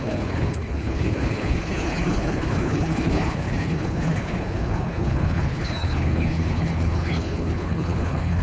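Steady roadside traffic noise with a vehicle engine's low hum running underneath, the hum growing stronger about six seconds in.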